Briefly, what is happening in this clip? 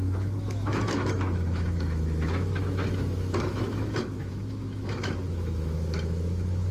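Kobelco crawler excavator's diesel engine running steadily.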